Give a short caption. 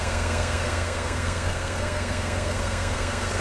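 Diesel engine of a 1977 Mercedes 206D (Hanomag-Henschel) van running steadily while driving, heard from inside the cab as a deep, even drone.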